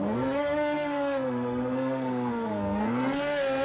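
Sport motorcycle engine revving hard and held at high revs. The pitch sags briefly about three seconds in, then climbs again.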